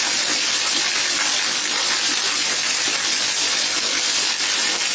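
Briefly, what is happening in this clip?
Waterfall: a steady, even rush of falling water, brighter than deep, with no breaks or changes.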